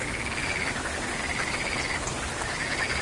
rain frog 210511 0085
Rain at night with frogs in the background